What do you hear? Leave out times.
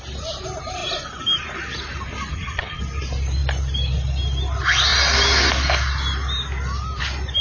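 Birds chirping and calling outdoors: many short, scattered chirps and whistles over a steady high hiss.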